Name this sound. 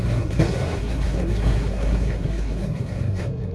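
plastic bag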